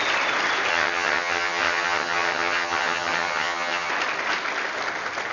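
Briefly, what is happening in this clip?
Crowd applauding.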